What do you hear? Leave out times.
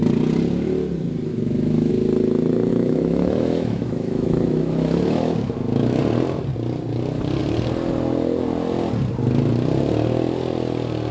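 Suzuki LT-Z250 quad's four-stroke single-cylinder engine revving up and down over and over as it is ridden and drifted on snow, its pitch rising and falling.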